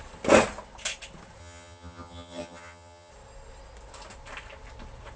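Rummaging under a workbench for a spare motor bush: a loud knock of hard parts being moved about half a second in, a smaller knock about a second in, then faint small clicks and rattles.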